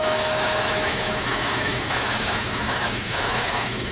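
Aqua Net hairspray aerosol can spraying in one long, continuous hiss.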